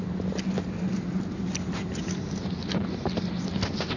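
Light, irregular clicks and taps from someone walking and handling a phone, over a steady low hum.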